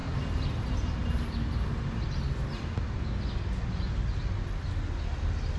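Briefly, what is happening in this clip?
Street ambience: a steady low rumble of traffic, with voices in the background and scattered short bird chirps.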